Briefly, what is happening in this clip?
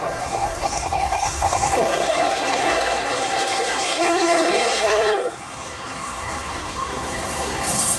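Norfolk Southern diesel locomotives passing.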